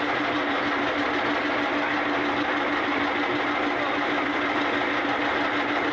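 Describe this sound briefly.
Motorboat engine running steadily at a constant speed, a loud, even drone with a fast, regular beat underneath.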